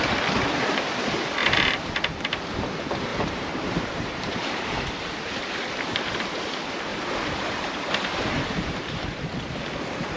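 Wind buffeting the microphone over the steady wash of waves along a sailing yacht's hull as it sails through the swell. There are louder gusts or splashes at the start and about one and a half seconds in.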